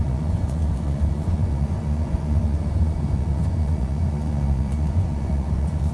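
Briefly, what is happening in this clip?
Steady low rumble of cabin noise inside an Embraer ERJ-140 regional jet on approach, from the airflow and its two rear-mounted turbofans.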